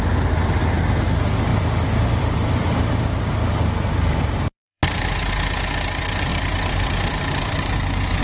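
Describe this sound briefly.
Hadley Puffy 12-volt electric air horn compressor running steadily, pumping up its air tank as the pressure climbs toward 20 psi.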